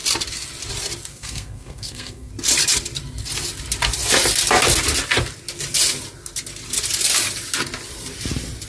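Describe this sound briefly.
Rustling and light handling noises in irregular bursts as paper sheets are laid on a serving tray and burgers are set down on them by hand.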